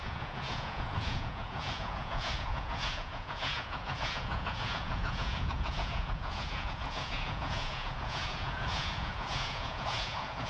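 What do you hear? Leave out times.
Victorian Railways K class 2-8-0 steam locomotive K153 working a train, its exhaust chuffing in a steady beat that grows sharper and clearer as it draws near. Underneath is the low rumble of the train on the rails.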